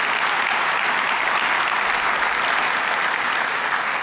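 Sustained applause from a large seated audience in a big hall, easing off near the end.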